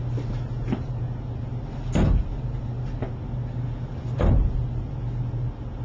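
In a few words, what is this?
dart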